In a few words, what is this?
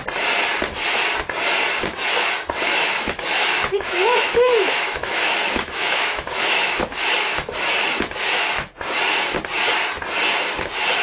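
air pump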